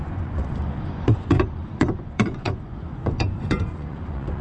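Wooden dunnage boards being handled on a flatbed trailer deck: about nine sharp knocks in a quick irregular run, some with a short ring.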